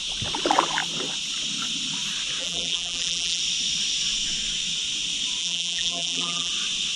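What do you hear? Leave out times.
Steady high-pitched drone of a chorus of insects, growing slightly louder.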